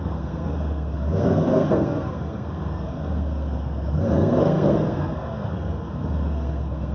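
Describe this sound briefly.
Dually pickup truck's engine running through its new exhaust (fresh headers and mufflers, no exhaust leaks), under way.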